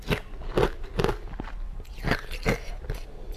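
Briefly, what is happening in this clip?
Close-up crunching and chewing of a powder-coated sweet ice block.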